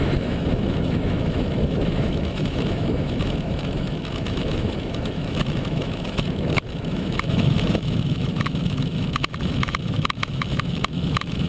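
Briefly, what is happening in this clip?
Steady wind rush and road noise on a bicycle-mounted action camera while riding.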